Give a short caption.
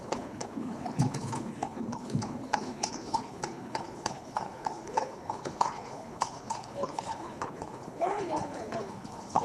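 A horse's hoofbeats on the sand surface of an indoor arena, an ongoing run of soft footfalls as it is ridden around the arena, with voices talking in the background.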